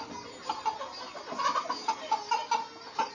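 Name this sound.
chicken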